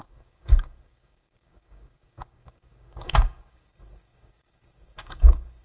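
Sparse clicks from a computer mouse and keyboard. Single clicks come near the start and again in the middle, with two quick runs of clicks a little past three seconds and near the end.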